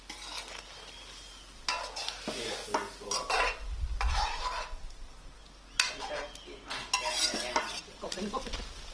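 A metal spoon stirring and scraping in a two-handled metal pot of simmering curry gravy, the stirring coming in irregular scrapes and clinks from about one and a half seconds in. A low rumble comes in around three and a half seconds in.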